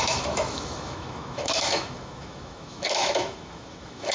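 Ratcheting tap wrench clicking in four short bursts about every second and a half as the handle is swung back and forth, driving a thread-repair tap into a soft aluminium cylinder head.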